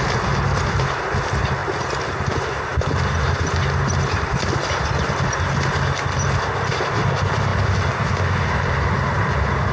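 A horse's hoofbeats on the soft sand of a riding arena, over a steady low rumble, with a few sharp knocks scattered through.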